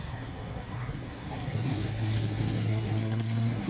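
Night street traffic: a car engine's low, steady hum grows louder about two seconds in, with faint voices of people in the background.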